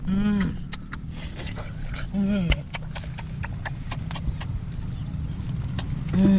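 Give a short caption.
Close-up eating: crab shell cracking and food being chewed.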